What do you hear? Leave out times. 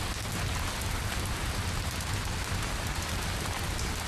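Steady rain falling on a surface, with scattered sharp ticks of individual drops, over a crackling campfire.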